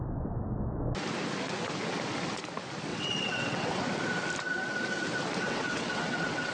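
Rain falling on wet pavement, a steady hiss, muffled at first and opening up about one and a half seconds in. A few sharp drip-like ticks sound through it, and about halfway a thin, steady, high tone joins in and holds.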